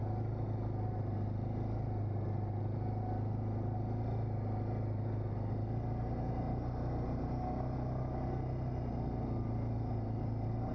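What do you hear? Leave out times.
ATV engine running under way.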